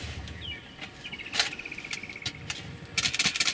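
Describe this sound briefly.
Sharp clicks in quick runs.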